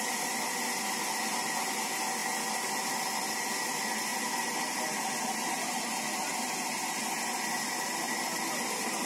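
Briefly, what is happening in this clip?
Large sawmill band saw running while wooden planks are ripped lengthwise through it: a constant, even machine noise with a high hiss that does not let up.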